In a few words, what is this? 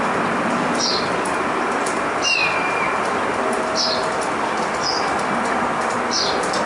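bird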